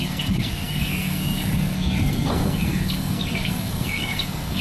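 Several songbirds chirping and whistling in quick, short notes, over a steady low hum, with a soft low bump about half a second in.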